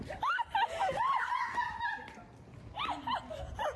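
Young women laughing with high, excited voices, in two bouts with a short lull in the middle.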